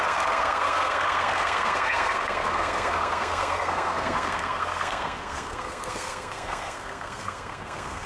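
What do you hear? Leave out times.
MTZ-80 tractor's four-cylinder diesel engine running during front-loader work.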